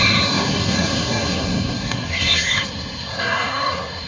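Domestic cats meowing three times: one meow at the start and two more in the second half, the last one longer and sliding down in pitch.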